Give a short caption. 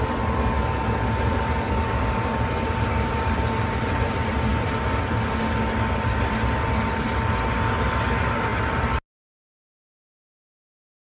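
HO scale model diesel locomotive running on the track.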